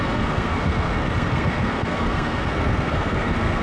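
Alpi Pioneer 200 ultralight's piston engine and propeller running steadily in cruise, heard from inside the cockpit as an even drone with faint engine tones under a broad rushing hiss.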